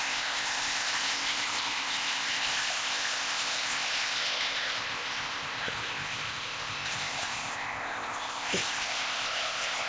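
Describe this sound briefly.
Steady outdoor background hiss, even and unbroken, with a faint low hum beneath it, as picked up by a small camcorder's built-in microphone.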